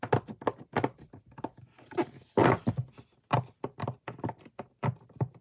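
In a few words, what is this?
pop-it toy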